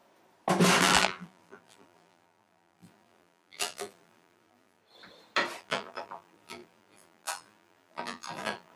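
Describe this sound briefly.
Scattered light clicks and knocks of wooden pieces and parts being handled on a table saw that is not running.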